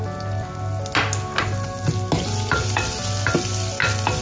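Chopped onions frying in hot oil with cumin seeds. The sizzle grows stronger about two seconds in, while a wooden spatula stirs them, knocking and scraping against the pan about twice a second.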